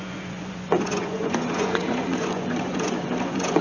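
Bernina 770 QE sewing machine starting to stitch about a second in, then running steadily with a fine, even ticking.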